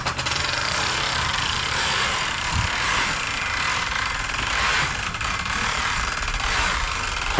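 CareFree manual RV awning rolling itself up on its spring-loaded roller, the roller mechanism making a loud, rapid, even clatter for about seven and a half seconds as the fabric winds in. It ends in a knock as the awning seats closed against the camper.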